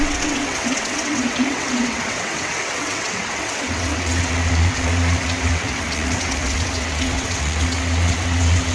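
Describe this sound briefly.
Rain falling steadily on leaves and on a wet concrete yard, an even hiss throughout.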